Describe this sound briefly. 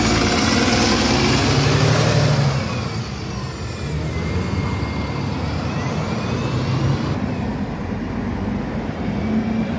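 Double-decker bus engines running in passing street traffic.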